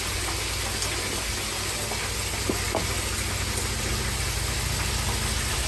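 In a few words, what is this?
deep fryer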